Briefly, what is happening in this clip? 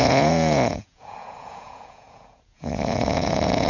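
A pet snoring.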